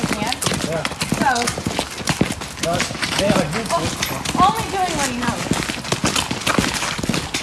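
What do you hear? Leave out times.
Horses' hooves clopping in a steady walking rhythm as they are led on lead ropes along a paved lane.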